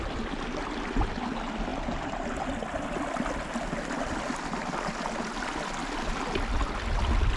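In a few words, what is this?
stream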